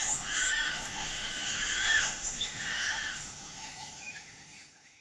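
Wild birds calling: many short, overlapping chirps and whistles over faint outdoor ambience, fading away over the last couple of seconds.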